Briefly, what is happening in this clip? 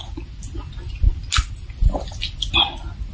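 Close-miked chewing and mouth sounds of someone eating fried pork belly and rice by hand: irregular wet smacks, clicks and crunches.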